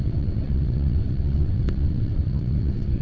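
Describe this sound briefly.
Steady low rumble of airflow and engine noise inside the cabin of an Airbus A330-343 with Rolls-Royce Trent 700 engines, descending on approach to land.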